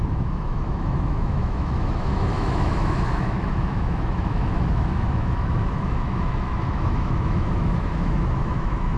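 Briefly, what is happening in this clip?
Steady road, tyre and wind noise heard inside the cabin of a 2022 Audi A3 35 TFSI cruising on a highway, with its 1.5-litre turbocharged four-cylinder humming underneath.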